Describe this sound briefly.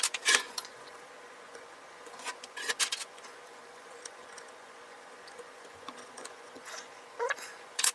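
Scattered small clicks, taps and scrapes of a hand tool and fingers working on the circuit boards inside an open shortwave receiver's chassis, prying out blown grain-of-wheat lamp bulbs.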